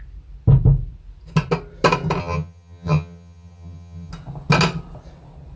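A plastic spoon stirring in a pot of rice and water, knocking and scraping against the pot several times; the loudest knocks come about a second in and near the end.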